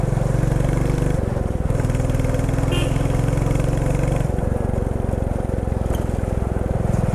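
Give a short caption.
Royal Enfield Classic 350's single-cylinder engine and exhaust thumping while riding. The pitch climbs in several pulls and drops back between them.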